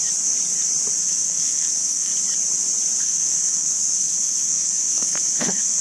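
A steady, high-pitched insect chorus, with one brief sound about five seconds in.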